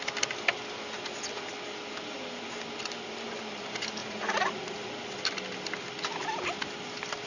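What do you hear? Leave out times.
Irregular clicks, taps and light clatter of hand tools and parts being worked in a car's engine bay.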